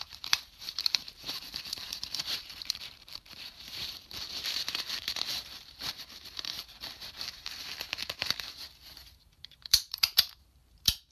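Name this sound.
paper towel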